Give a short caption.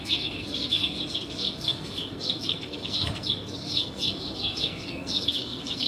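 Forest birds chirping in a continuous dense chorus of short, high chirps, over a steady low background hum.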